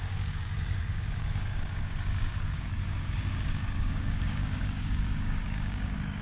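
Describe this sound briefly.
Single-engine Cessna light aircraft's piston engine and propeller running at low taxi power, a steady drone.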